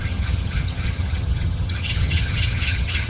榕園, Jinhu Township - Birds singing
Birds singing, In the park
4 November 2014, ~17:00